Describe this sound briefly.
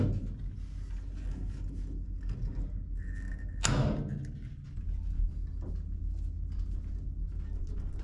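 A hand pop-rivet tool snapping rivets into an aluminium shower frame, sharp single clicks.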